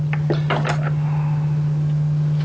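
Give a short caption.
A steady low hum.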